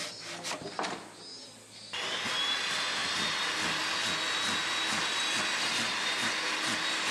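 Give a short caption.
Japanese pull saw cutting across a timber beam in quick, even strokes.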